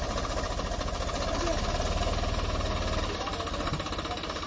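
Swaraj 744 FE tractor's three-cylinder diesel engine running with a steady, rhythmic low chug as the tractor drives across the field, easing slightly near the end.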